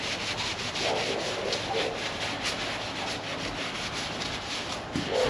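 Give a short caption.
Shop towel soaked in acetone wiped back and forth over a ground, bare-metal body panel, a run of short rubbing strokes cleaning off grinding dust before paint.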